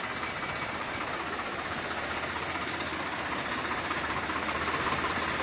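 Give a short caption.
Tractor engine running steadily: a constant low hum under a broad mechanical noise.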